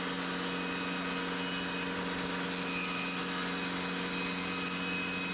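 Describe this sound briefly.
TimberKing 2520 portable band sawmill running steadily, its engine holding one pitch while the band blade cuts through a log.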